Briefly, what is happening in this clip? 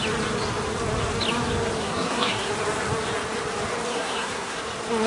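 Honeybees humming at the hive entrance: a steady drone of many beating wings.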